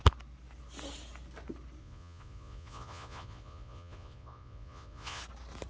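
Phone handling noise: a sharp knock near the start, then brief rustling and scattered small clicks as the phone rubs against fabric, over a low steady hum.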